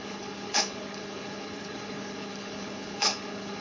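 Two sharp clicks about two and a half seconds apart: the rotary selector switch of a capacitor checker being stepped up to the next test voltage during a capacitor leakage test. A faint steady low hum runs underneath.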